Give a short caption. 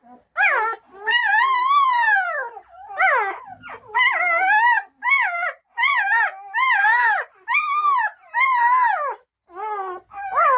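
Newborn Bernese Mountain Dog puppy crying: a long run of high-pitched, wavering squeals and whines, one after another.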